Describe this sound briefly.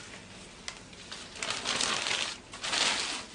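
Newspaper and shredded-paper packing rustling and crinkling as it is pulled off a plant by hand.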